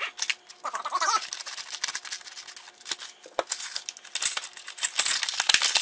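Stiff clear plastic packaging crinkling and crackling as it is cut and pulled open by hand, with many small irregular clicks and a short squeak about half a second in.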